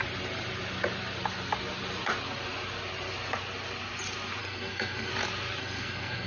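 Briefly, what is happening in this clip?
Irregular clicks and light knocks of hard plastic vacuum-cleaner parts being handled and pressed into the housing, about nine in all, over a faint steady background hum.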